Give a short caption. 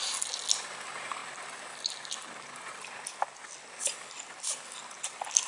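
Close-miked eating of spicy instant ramen noodles: wet slurps as forkfuls of noodles are sucked in, with chewing and many short lip smacks and mouth clicks.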